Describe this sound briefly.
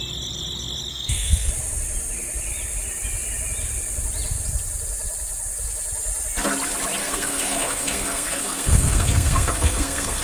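Steady high insect trill, like a cricket, with a few light clicks.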